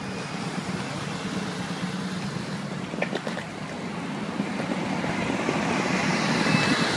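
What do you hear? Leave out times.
Diesel engine of an articulated city bus running as the bus drives slowly past at close range.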